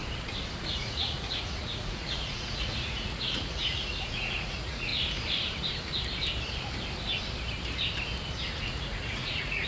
成功橋, 埔里鎮成功里, Puli Township - Under the banyan tree
Under the banyan tree, Birds call, Rain drops, Traffic Sound